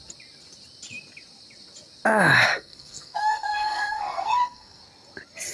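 A man sighs aloud, short and breathy, about two seconds in. A second later a rooster crows once, faintly, the call held about a second, over a steady high insect drone.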